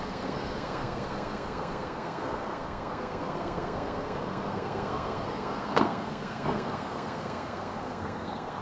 New Paltz, NY, USA - Plattekill and Main Street Corner
This is the main intersection of downtown New Paltz. It was taken outside the local Starbucks during a time where traffic was continuous and people were walking freely downtown. The recording was taken using a Snowball condenser mic with a sock over top to reduce the wind. It was edited using Garage Band on a MacBook Pro.